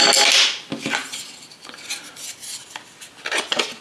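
Handling noise from the MEATER Plus's bamboo charging block as its magnetic lid is worked at: a loud scraping clatter in the first second, then a few faint taps and clicks.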